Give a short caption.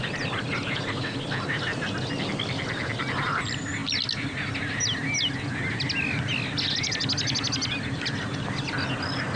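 Dawn chorus in spring wetland: many songbirds singing at once in dense, overlapping chirps and trills, with waterfowl such as geese and ducks calling among them.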